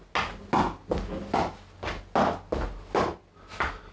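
A footbag kicked over and over with the inside of the foot, alternating right and left, along with the footfalls of shoes on a wooden floor. Together they make a quick run of sharp thuds, about two to three a second.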